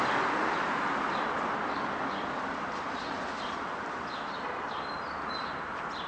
Донской пр-д, строение, Москва, Россия - Near the Barber shop Muscovite
2nd Donskoy passage. Near the Barber shop "Muscovite". You can hear the birds singing, the car is going, the birds are singing again, the car is going again, someone is Parking, then the car starts, then beeps and other noises of the street. Day. Clearly. Without precipitation.
Центральный федеральный округ, Россия, 16 May 2020, 14:30